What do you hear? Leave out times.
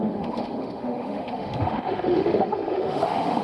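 Underwater sound of a scuba diver breathing through a regulator.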